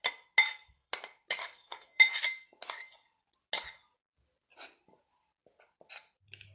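Metal spoon scraping and clinking against the inside of a small bowl while soaked isot pepper flakes are scraped out. The clinks come quickly for about three seconds, then a few more spaced out near the end.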